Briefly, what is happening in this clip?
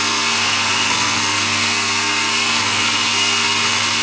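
Cecotec Mambo kitchen robot's motor and blades running at speed 9, chopping raw quince and lemon pieces: a loud, steady whir with a constant low hum and a high whine.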